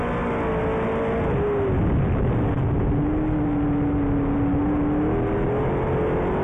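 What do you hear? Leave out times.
358 cubic-inch small-block V8 of a dirt modified race car at racing speed, heard on board. The engine note rises and falls lap after lap, dropping off into the turns and climbing again as it accelerates out.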